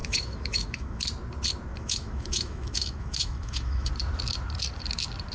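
A steel nut being spun by hand along the threads of a 10 mm bolt: a run of small, sharp metallic clicks, irregular, a few each second.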